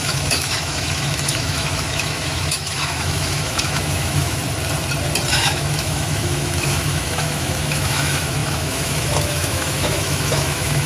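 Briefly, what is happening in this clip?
Food sizzling as it is stir-fried in a pan, with frequent short clicks and scrapes of the spatula over a steady low hum.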